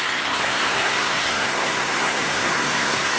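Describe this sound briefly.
An air plasma torch on a CNC table cutting a shape out of steel plate.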